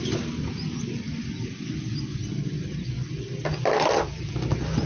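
Cardboard shoe box being handled, with one short rustle of cardboard about four seconds in, over a low steady hum and faint bird chirps.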